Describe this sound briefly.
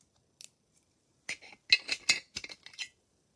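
Small hard plastic pieces handled and snapped together: a few faint clicks.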